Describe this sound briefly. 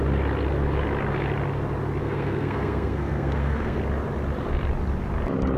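Piston-engined propeller aircraft flying overhead, a steady engine drone that swells and fades as the planes pass.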